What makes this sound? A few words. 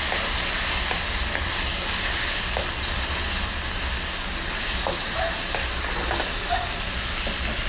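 frying food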